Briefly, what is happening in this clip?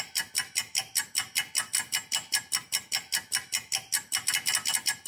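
Clock ticking.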